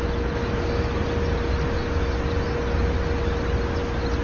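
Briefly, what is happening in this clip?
Rolls-Royce Trent XWB engines of an Airbus A350-900 on final approach: a steady rumble with a constant mid-pitched tone, not yet growing louder.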